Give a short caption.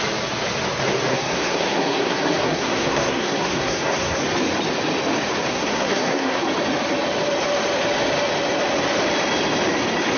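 Norfolk Southern diesel freight locomotive's air horn sounding long, multi-note blasts as it approaches.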